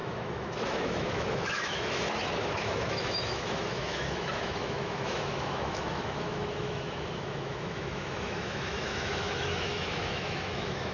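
High-reach demolition excavator running as its jaws crush and tear concrete floor slabs, with a cluster of sharp cracks and clanks of breaking concrete and debris about one to three seconds in. A car passes close by near the end.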